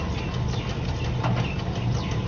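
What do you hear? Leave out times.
Heavy railway crane's engine running steadily with a fast, even throb.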